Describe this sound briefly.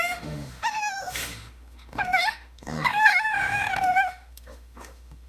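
Dog making drawn-out, wavering play vocalizations in about four bouts while wrestling with a puppy.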